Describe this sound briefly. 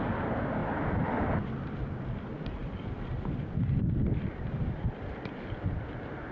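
Wind buffeting the microphone of a handlebar-mounted Akaso Brave 7 action camera on a moving bicycle, mixed with rumbling tyre and road noise.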